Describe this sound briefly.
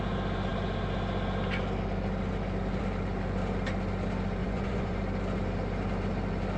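LS compact tractor's diesel engine running steadily at working speed, driving a PTO-powered Fransgard logging winch that drags a buried log out of a brush pile.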